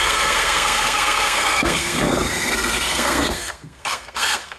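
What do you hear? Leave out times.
Black & Decker power drill with a gold drill bit boring holes through a rear spoiler into a car's trunk lid: long steady runs of the motor whine, broken by a few short stops.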